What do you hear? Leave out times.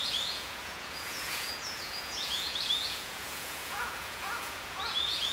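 Forest songbirds singing.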